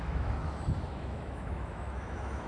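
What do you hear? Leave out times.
Highway traffic passing at speed: tyre and engine noise from cars and trucks.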